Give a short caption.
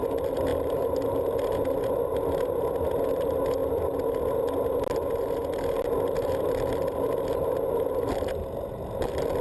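Steady wind rush and road noise of a bicycle being ridden, picked up by a handlebar-mounted GoPro.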